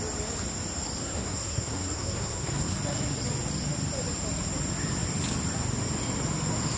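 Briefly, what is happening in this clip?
Steady high-pitched drone of insects, over a low outdoor background hiss.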